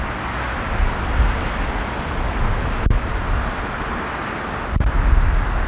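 Twin-engine jet airliner at takeoff power on its takeoff roll and rotation, a steady distant jet roar, with wind buffeting the microphone in gusts.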